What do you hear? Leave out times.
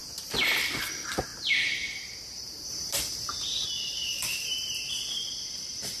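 Rainforest insects making a steady high-pitched drone, with scattered snaps, clicks and rustles of twigs and leaves as a young monkey moves through the branches.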